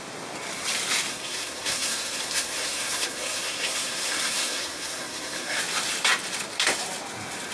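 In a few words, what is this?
whisk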